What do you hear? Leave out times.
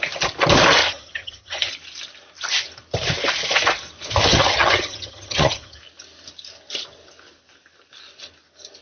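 Gloved hands mixing shredded pulled pork with its fat and juices in an aluminium foil pan.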